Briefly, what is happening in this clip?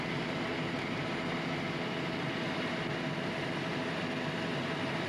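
Helicopter in flight heard from inside the cabin: a steady, loud drone of engine, rotor and transmission, with a constant whine over the rumble.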